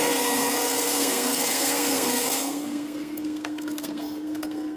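Vacuum cleaner, most likely a shop vac, running with a steady motor hum under a loud rush of air through the hose. The hum's pitch sags and recovers for a couple of seconds. About two and a half seconds in the air rush drops away, leaving a quieter hum with scattered clicks of debris or contact.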